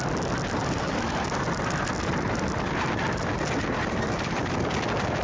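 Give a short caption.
Wind rushing over the microphone of a camera moving along an asphalt road, mixed with steady tyre rumble on the rough surface.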